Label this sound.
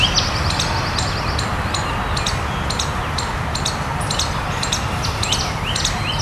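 birds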